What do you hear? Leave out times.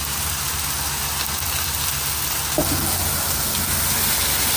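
Smash-burger patties pressed onto onions sizzling on a hot griddle, a steady hiss.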